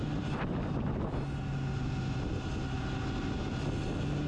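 Wind buffeting the microphone of a rider on a Sur-Ron electric dirt bike, over a steady vehicle hum whose pitch rises slightly near the end.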